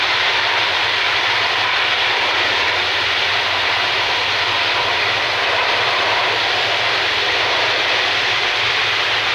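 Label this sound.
jet engine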